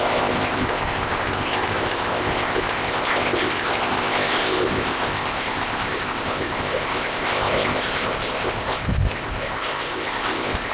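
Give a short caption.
Small waves lapping and splashing gently against shoreline rocks, a steady watery wash that swells a few times. Wind rumbles on the microphone.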